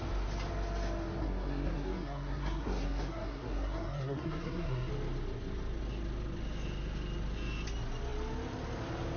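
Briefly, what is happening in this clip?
Massey Ferguson 590's Perkins four-cylinder diesel engine running under load, heard from inside the tractor cab.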